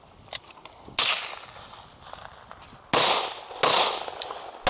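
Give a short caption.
Gunfire.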